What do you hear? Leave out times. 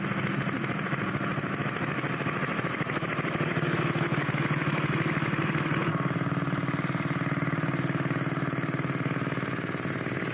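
Vintage motorcycle engines running as several bikes ride along the road, steady throughout.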